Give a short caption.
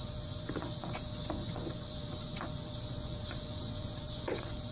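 A steady outdoor chorus of insects, with scattered sharp clicks and knocks from hands and parts at an Evinrude outboard's fuel filter as it is taken off and swapped.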